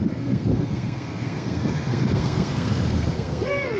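Wind buffeting a phone microphone outdoors: a steady, rough rumbling noise. Just before the end there is a short hummed sound from a person, rising and falling in pitch.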